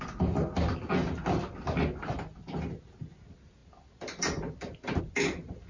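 Rubber flexible 90-degree drain elbow being pushed and twisted onto a metal drain pipe stub: soft rubbing and handling noise, then a few sharp clicks and knocks about four and five seconds in.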